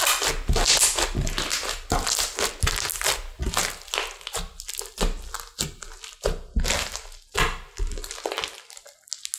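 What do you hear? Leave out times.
Hands squeezing and kneading thick slime studded with small beads, giving a run of irregular wet crackles, pops and squelches.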